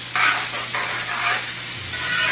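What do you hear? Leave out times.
Flour-dredged shrimp deep-frying in hot oil in a heavy skillet, sizzling, while a metal spoon stirs them with light scrapes against the pan. The sizzle rises and falls in waves.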